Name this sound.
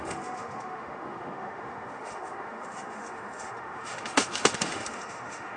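traffic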